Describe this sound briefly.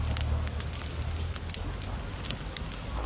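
Insects calling in one steady high note, with scattered sharp crackles from a small wood campfire.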